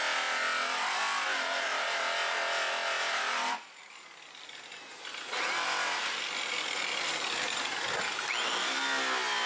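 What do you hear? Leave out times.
Electric rotary buffers polishing aluminum truck wheels: a steady motor whine whose pitch sags and rises as the buff loads against the wheel.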